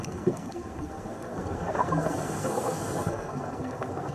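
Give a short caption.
Underwater sound picked up by a scuba diver's camera.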